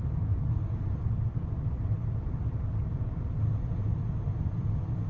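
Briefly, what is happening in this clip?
Fiat Stilo 1.2 four-cylinder petrol engine and road noise heard inside the cabin while driving.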